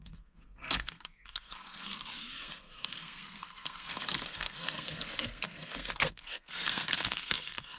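Protective plastic film being peeled off a flat-screen TV, a continuous crackling and tearing with many small sharp crackles. Near the end the peeled film is crumpled in the hand.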